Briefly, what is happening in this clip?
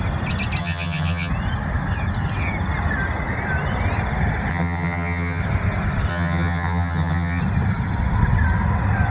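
Outdoor bush ambience: scattered bird chirps and short whistled glides, with two rapid trills, over a steady low rumble.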